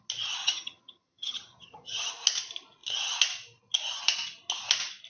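Red plastic hand slicer scraping long strips of peel off a raw bottle gourd (lauki), about eight quick rasping strokes, one a little under every second.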